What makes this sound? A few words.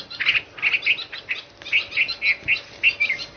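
nestling bird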